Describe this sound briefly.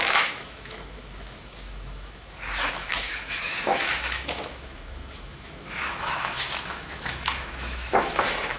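Pages of a large hardcover art book being turned by hand, several times: each turn a short, soft paper swish and rustle, with quiet between.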